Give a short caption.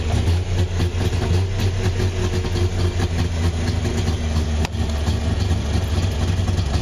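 FSM Syrena 105's three-cylinder two-stroke engine running steadily, heard from inside the car's cabin.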